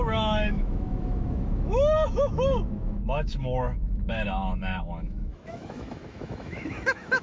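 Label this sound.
car engine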